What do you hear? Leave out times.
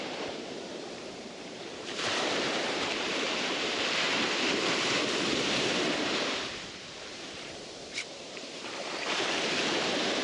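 Ocean surf breaking on a beach.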